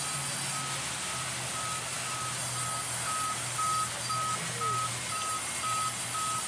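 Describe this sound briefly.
Band sawmill running steadily as its blade saws a log into slabs, with a steady motor hum.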